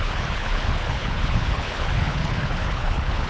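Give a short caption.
Small surf washing onto a sandy beach, with wind buffeting the microphone in a low rumble.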